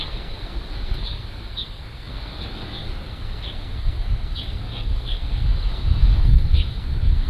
白馬文武尊王廟, Nangan Township - In front of the small temple
Birdsong, Sound of the waves
連江縣, 福建省 (Fujian), Mainland - Taiwan Border, 14 October 2014, 11:45